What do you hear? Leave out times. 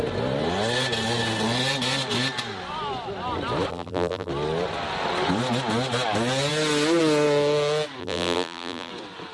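Dirt bike engines revving hard on a steep hill climb, their pitch surging up and falling back again and again as the riders fight for grip. The sound changes abruptly a few times as different bikes are heard.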